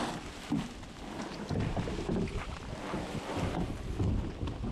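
A canoe being paddled: irregular thuds and splashy knocks of paddle strokes against the water and hull, with wind buffeting the microphone.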